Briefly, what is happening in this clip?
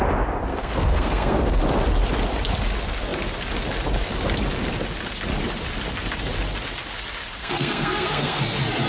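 Rain falling steadily.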